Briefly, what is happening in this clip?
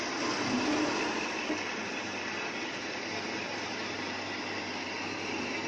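Single-screw spiral press juicer running, its electric motor and gear reducer turning the screw as it crushes and presses fruit. The noise is loud and steady.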